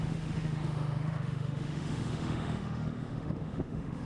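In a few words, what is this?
vehicle engine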